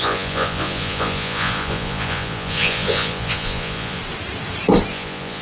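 Light rubbing and handling noises as a rag wipes down the rear of a crankshaft, with a few faint bird chirps. One sharp knock about four and a half seconds in.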